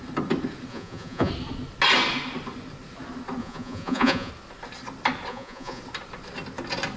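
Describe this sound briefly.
Wrench working a stubborn, rusted bolt loose from a tractor radiator shroud: irregular metallic clicks and knocks with some scraping.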